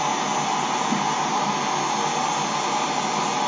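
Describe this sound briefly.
Electric hot-air blower running steadily on its lowest setting, a continuous even whoosh with a fan hum, warming a vinyl wrap on a drone so that it softens and moulds to the shell.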